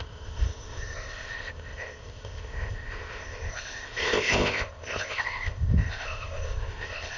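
Electric RC rock crawler's brushless motor and drivetrain whining in wavering, rising and falling pitches as it creeps up a wooden ramp, with a brief loud rush of noise about halfway through.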